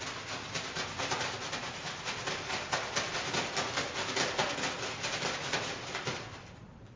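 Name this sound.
plastic bag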